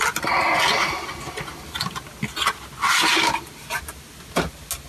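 Hands handling packaging: the charger brick slides out of its small cardboard box with soft rustling in the first second and again about three seconds in, followed by a few light clicks and knocks near the end.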